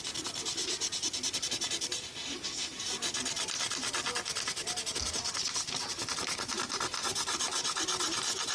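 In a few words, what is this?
coloring on paper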